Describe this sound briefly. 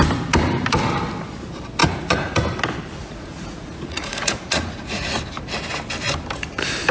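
Hand carving chisel cutting into a wooden relief panel.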